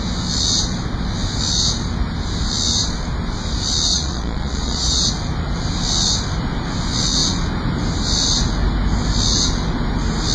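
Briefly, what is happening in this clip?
Insects singing in the trees.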